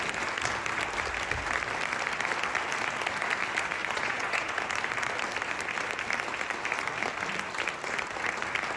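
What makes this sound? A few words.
applause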